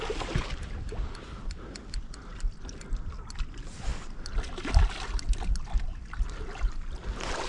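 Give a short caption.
A hooked barbel splashing at the surface as it is played in toward a landing net, in irregular bursts.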